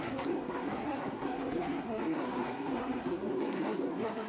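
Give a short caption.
Passenger train running on the rails: a steady rumble with the intermittent clack of wheels over the track.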